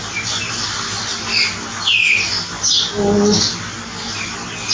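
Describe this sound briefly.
Infant monkey giving short, high-pitched squeaks and chirps, about a dozen scattered irregularly, several sliding downward in pitch.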